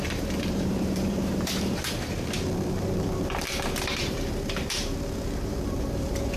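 A few light clicks and taps as plastic water bottles are handled and set down on a tiled window sill.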